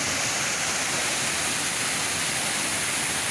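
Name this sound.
waterfall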